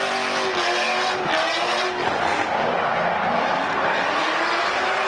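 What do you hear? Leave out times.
Drift car's engine revving hard while its rear tyres spin and screech in a sideways slide, with tyre noise throughout. The engine pitch rises and falls over and over as the throttle is worked through the drift.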